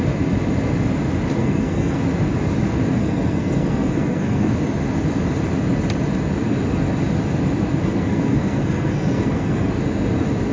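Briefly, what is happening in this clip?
Steady cabin noise of an airliner on its landing approach: engine and airflow rumble at an even level.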